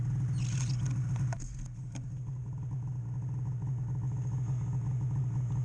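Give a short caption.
Polaris snowmobile engine running under the rider.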